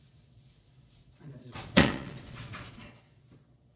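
A single sharp bang about halfway through, ringing briefly in a small tiled room, with softer knocks and rustling just before it.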